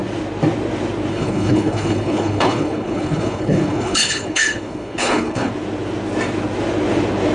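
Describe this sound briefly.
Metal spatulas tapping, clinking and scraping on the frozen steel plate of a rolled-ice-cream machine, sharp strikes at irregular intervals, over the steady hum of the machine's refrigeration.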